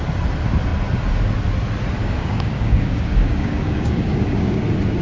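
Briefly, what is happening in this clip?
Vehicle's engine and road rumble heard from inside the cab while driving slowly, steady and low.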